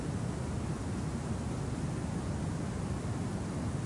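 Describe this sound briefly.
Continuous white-noise track for soothing a baby: a loud, steady, unchanging hush with most of its weight in the low end, deep rather than bright.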